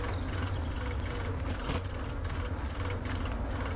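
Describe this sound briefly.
Riding a WALLKE X3 Pro e-bike along a paved path: a steady rush of wind on the microphone and tyre rumble, with a steady motor hum underneath and light rattling ticks.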